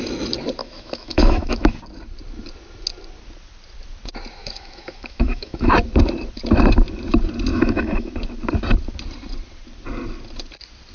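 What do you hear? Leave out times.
Underwater sound heard through a diver's camera housing.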